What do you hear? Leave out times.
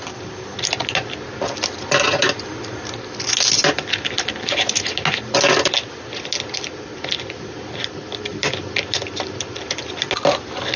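Close handling sounds of a plastic pill organizer being filled: irregular clicks and rattles of capsules pressed out of foil blister packs and dropped into the compartments, and plastic lids snapping. There are a few longer stretches of foil or packet crinkling.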